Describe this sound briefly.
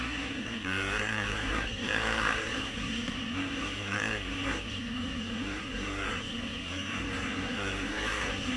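Honda CRF230F dirt bike's single-cylinder four-stroke engine running under way, its revs rising and falling as the rider works the throttle, heard close from a helmet camera.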